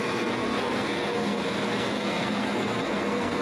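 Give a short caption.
Northern Class 195 diesel multiple unit running into the station: a loud, steady rumble of wheels on rail and underfloor diesel engines.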